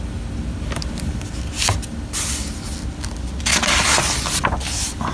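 A picture book's page being turned by hand: a short tap about two seconds in, then soft paper rustling and swishing.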